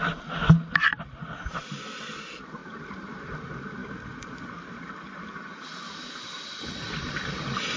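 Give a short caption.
Scuba diver breathing through a regulator underwater: a hiss on each inhale and a low bubbling gurgle of exhaled bubbles, repeating over several breaths.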